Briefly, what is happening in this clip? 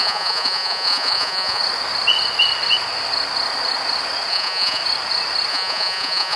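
A steady high, fast-pulsing trill like a cricket chorus.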